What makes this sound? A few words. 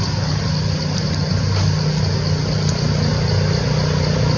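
engine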